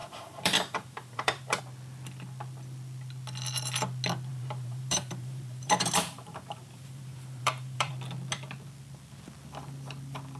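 Plastic door handle plates and latch clicking and knocking against an aluminum sliding door stile as they are fitted, with a rattling run of clicks about three and a half seconds in and a sharp knock about five and a half seconds in; a screwdriver starts turning a screw near the end. A steady low hum runs underneath.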